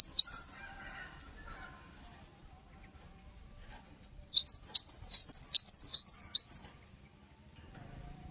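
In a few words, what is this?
tit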